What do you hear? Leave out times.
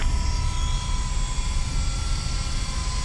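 MJX F45 RC helicopter's stock electric motor and rotor whining steadily, several high tones sliding up and down in pitch as the throttle changes.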